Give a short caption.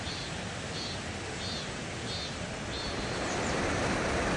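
Shallow mountain stream rushing over rocks and riffles, a steady wash of water.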